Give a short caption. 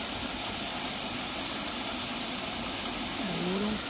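Steady rushing of a small waterfall cascading over rock into a pool.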